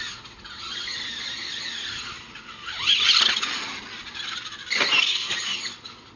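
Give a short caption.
Axial Yeti Jr RC truck's Tamiya Sport Tuned 380 brushed electric motor and geartrain whining high in repeated bursts of throttle, with a few sharp knocks in between.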